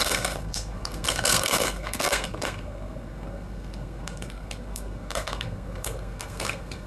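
Plastic Twix candy-bar wrapper crinkling as it is pulled open and peeled back by hand: a dense run of sharp crackles for about three seconds, then a few scattered faint crackles.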